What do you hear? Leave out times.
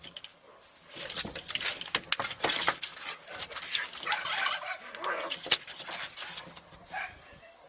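Two cats fighting: yowling and screeching cries mixed with scuffling and claws scrabbling on corrugated roof sheeting.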